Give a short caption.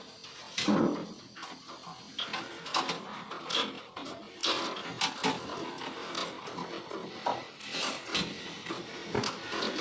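Handling noise of crimped cables being fitted to a molded-case circuit breaker in a metal electrical panel: irregular clicks, taps and rustling.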